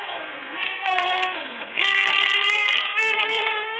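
Thunder Tiger ST-1 RC stadium truck's motor, heard close from the truck itself, revving high. Its pitch drops as the throttle eases off about half a second in and again around one and a half seconds in, then climbs back and holds high to the end.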